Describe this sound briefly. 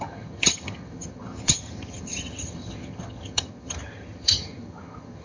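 Spyderco Urban slipjoint folding knife being flicked open and shut by hand: four sharp snaps of the blade against its backspring, spread irregularly, with a few softer clicks and faint handling rustle between.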